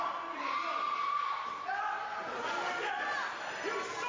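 Wrestling crowd in a hall shouting and calling out, with several high-pitched voices drawn out over the background crowd noise.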